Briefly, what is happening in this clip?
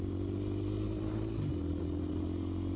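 Hyper X 250 dirt bike's engine running under way.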